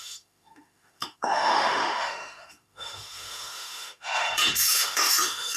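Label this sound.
spoon and plate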